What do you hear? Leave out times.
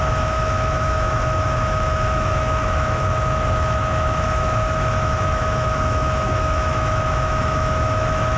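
Onboard audio of an FPV drone in fast flight: a steady rush of wind and hiss, with a constant high whine held at one pitch throughout.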